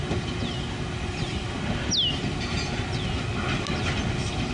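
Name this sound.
interurban railcar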